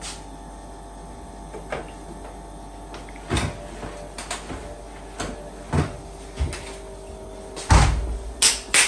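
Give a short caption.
Freezer drawer and door being handled and shut: scattered plastic knocks and clicks.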